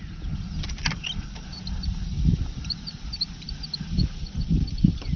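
Uneven low rumble of wind on the microphone in an open bass boat, with small birds chirping faintly in the background and a few sharp clicks about a second in.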